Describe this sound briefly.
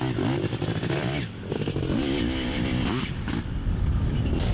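Sidecarcross outfits' motocross engines racing around the track, revving hard and easing off again and again as they take the jumps and corners, with several machines overlapping.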